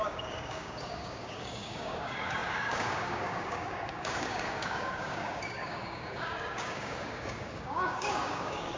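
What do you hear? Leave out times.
Badminton rackets striking a shuttlecock in a doubles rally: a string of sharp clicks at irregular intervals, among players' voices and calls, echoing in a large sports hall.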